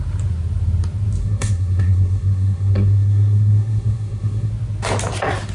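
A picture book's page being turned about five seconds in, a short cluster of rustles and flaps. Before it, only a faint steady low hum and a few light ticks from handling the book.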